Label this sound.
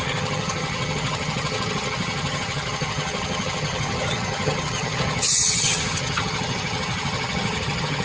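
engine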